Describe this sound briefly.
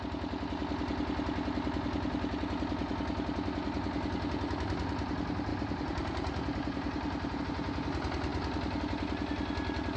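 Fieldmarshal 7.5 kVA generator set's single-cylinder diesel engine running steadily at constant speed, a rapid even beat of firing strokes.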